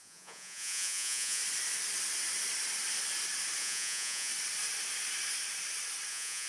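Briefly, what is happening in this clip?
Class 52 steam locomotive venting steam.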